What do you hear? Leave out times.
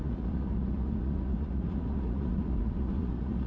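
Car driving along a road.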